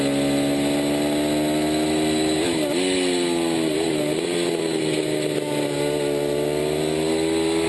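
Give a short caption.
A DHZ Outlaw 160cc mini motard's single-cylinder four-stroke engine at racing pace.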